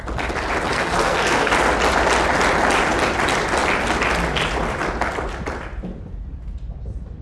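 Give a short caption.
Audience applauding.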